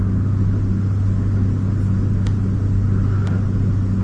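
Steady low electrical hum over a faint background hiss, with a couple of faint clicks about two and a half and three and a half seconds in.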